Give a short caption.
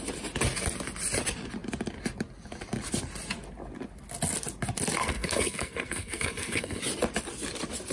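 A cardboard box and its paper and plastic wrapping being opened and handled by hand: irregular rustling and tearing of packaging with scattered taps and knocks.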